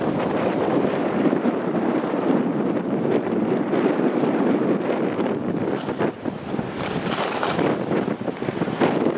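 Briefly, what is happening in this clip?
Wind buffeting the microphone of a moving camera, with the steady hiss and scrape of snowblades and a snowboard sliding over packed snow.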